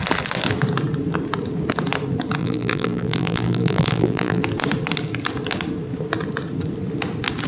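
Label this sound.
campfire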